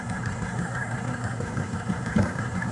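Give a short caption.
Old boxy Mercedes-Benz sedan's engine idling steadily.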